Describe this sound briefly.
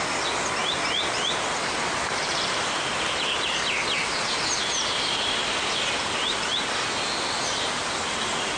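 Outdoor countryside ambience: a steady background hiss with small birds chirping now and then in short runs of quick high notes.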